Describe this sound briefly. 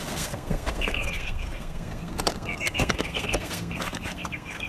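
Inspired Overland rooftop tent being unlatched and lifted open by hand: scattered clicks and knocks from its latches and frame, with rustling as the canvas unfolds. A bird chirps in short repeated calls throughout.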